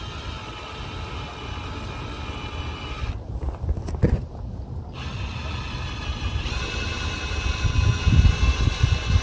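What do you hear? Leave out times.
Cordless drill boring a tap hole into a hickory trunk, its motor whining in separate runs.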